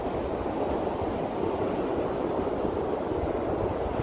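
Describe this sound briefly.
Ocean surf washing up a sandy beach, swelling and easing as the waves come in, with wind buffeting the microphone.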